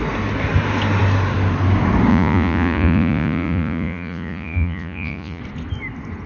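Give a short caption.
A motor vehicle passes.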